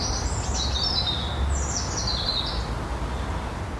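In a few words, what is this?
bird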